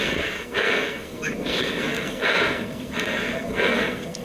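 A person breathing hard and fast, short audible breaths in and out coming roughly every three-quarters of a second: panting to catch breath after a sprint.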